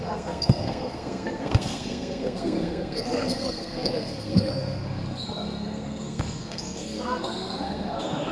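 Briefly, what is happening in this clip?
A basketball bouncing on a hard gym floor during live play, with scattered knocks and indistinct voices echoing in a large hall.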